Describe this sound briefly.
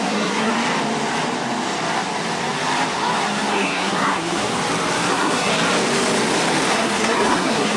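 BriSCA F1 stock cars' V8 engines racing round the track: a loud, continuous mass of engine noise that holds steady throughout.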